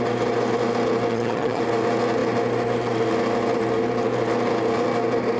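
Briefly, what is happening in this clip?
Bench drill press running steadily with a constant motor hum while it drills a small hole crosswise through a wooden dowel held in a V-block.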